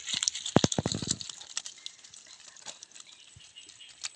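Freshly caught fish flapping in a mesh net trap on leaf litter, wet slaps and taps. A quick flurry comes about half a second in, then the taps turn sparse and faint.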